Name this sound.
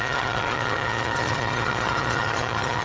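tractor engine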